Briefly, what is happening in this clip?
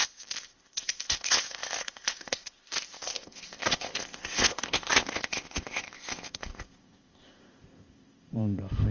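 Trading cards handled and shuffled with light clicks and rustles.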